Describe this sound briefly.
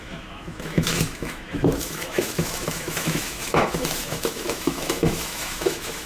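Hands unwrapping and opening a shrink-wrapped cardboard trading-card box: plastic wrap crinkling.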